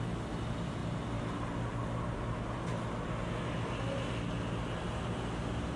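Steady road traffic noise: a continuous rumble with a low hum underneath.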